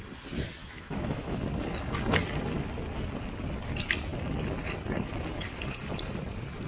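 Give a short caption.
Mountain bike riding downhill on a rough dirt and stone track: tyres rolling over the ground and the bike knocking and rattling over bumps, with wind buffeting the microphone.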